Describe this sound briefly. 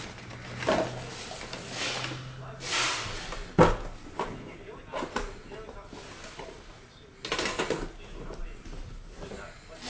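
A Panini Immaculate Baseball box being opened and handled: a scattered run of knocks, taps and scrapes as the lid is lifted and the card pack slid out.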